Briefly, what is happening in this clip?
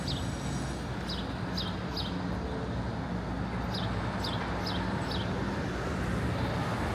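City street traffic: a steady low engine hum.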